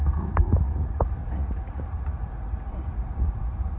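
Low, steady rumble inside a car's cabin with the engine running, and a couple of brief sharp sounds about half a second and a second in.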